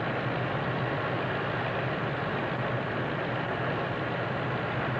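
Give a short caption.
Engine of a small modified pulling tractor running steadily.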